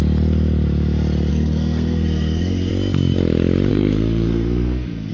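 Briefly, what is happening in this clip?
Dirt bike engine riding the track, its pitch dipping and climbing with the throttle and gear changes.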